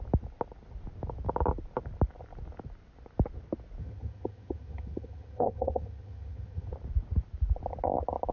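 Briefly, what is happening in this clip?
A person's stomach rumbling and gurgling during a stomachache after a large meal.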